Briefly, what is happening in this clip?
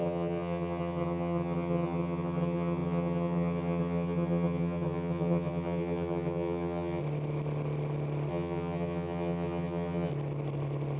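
Suzuki DR650 single-cylinder four-stroke engine running at a steady cruising speed, heard from the riding motorcycle, with its note holding nearly constant over a steady rush of wind and road noise.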